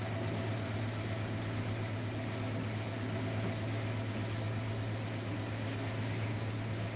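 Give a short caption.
Diesel-electric locomotive running steadily under way, a loud, even low drone with the rumble of the moving train over the rails, heard from close beside the locomotive.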